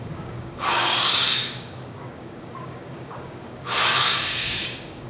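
A man's heavy, forceful breaths while straining through reps of a strict barbell curl with about 50 kg: two loud rushes of air, each about a second long, about three seconds apart.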